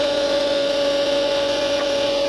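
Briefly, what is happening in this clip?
Table saw running at full speed and ripping 3/4-inch plywood in two passes.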